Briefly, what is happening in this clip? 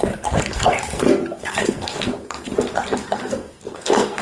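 Pit bull chewing a raw duck head close to a condenser microphone: wet smacking and crunching with many irregular clicks throughout.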